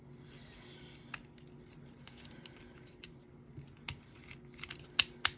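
Plastic parts of a Studio Series Galvatron transforming figure clicking and ticking as they are folded and tabbed into place by hand. There are scattered small clicks, with the sharpest pair a little over five seconds in.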